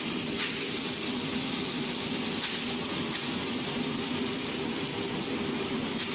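Animal feed grinder and mixer running steadily while grinding corn: an even machine drone with a few sharp ticks scattered through it.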